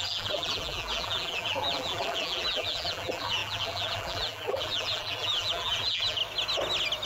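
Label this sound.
chicks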